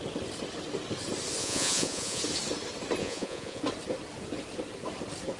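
Steel wheels of a moving passenger train clattering over the rails, heard from an open coach door with wind rushing past. The rattle is dense and uneven, with a brief louder rush of hiss about one and a half seconds in.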